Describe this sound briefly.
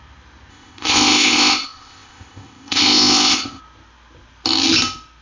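Natural wine cork rubbing against the glass bottle neck as a two-prong Ah-So cork puller twists it and draws it out slowly.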